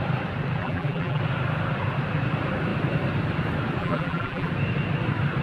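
Steady low rumble with a fainter hiss above it, unchanging throughout.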